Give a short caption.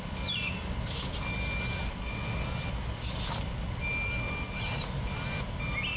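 Small birds chirping in two bursts of quick, falling and rising notes, over a long run of short, evenly spaced high beeps, with a low rumble underneath.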